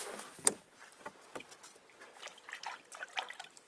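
Two sharp knocks about half a second and half a second in, then soft crackling rustles of a wool sweater close to the microphone as a man leans over the side of a canoe, with light trickling and sloshing of water.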